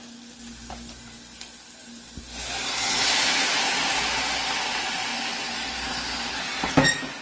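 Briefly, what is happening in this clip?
Garlic and onion sizzling in oil in a pan.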